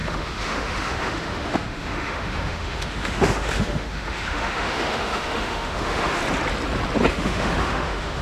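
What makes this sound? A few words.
sea waves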